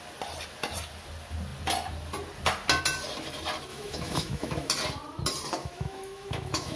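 Metal slotted spatula scraping and clinking against an aluminium kadai as chicken pieces frying with spices are stirred: irregular scrapes and knocks.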